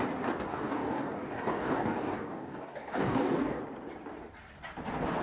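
Hollow plastic ball-pit balls rattling and clattering against each other and the plastic tub as a dog thrashes through them, with a louder burst about three and a half seconds in.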